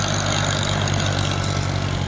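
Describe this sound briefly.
Diesel engines of Farmtrac tractors running steadily under load as one tractor tows the other up out of a sandy pit.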